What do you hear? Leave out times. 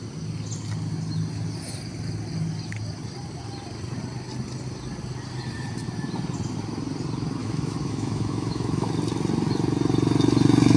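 A motorcycle approaching and passing close by.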